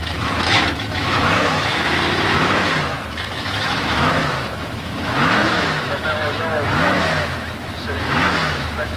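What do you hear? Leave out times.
Drag-race V8 engines at full noise: a 1971 Chevelle's engine held at high revs through a burnout.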